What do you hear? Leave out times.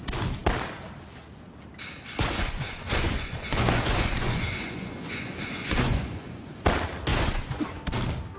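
Battle-scene gunfire for a war drama: scattered shots and volleys with heavy low thuds, coming at irregular intervals.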